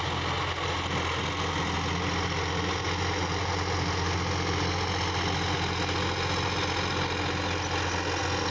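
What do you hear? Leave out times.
Sonalika DI-50 RX tractor's diesel engine running steadily while it pulls a rotary tiller through dry soil.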